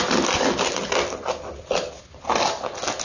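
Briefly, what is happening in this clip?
Knife cutting into the crisp, puffed shell of a fried gnocco fritto, giving a dense run of small crackles and crunches as the piece is handled.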